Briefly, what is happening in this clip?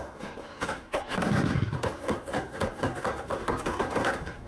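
A stiff plastic Ditra waffle underlayment membrane being unrolled and spread out on a floor, crackling and rustling in irregular bursts as it is handled.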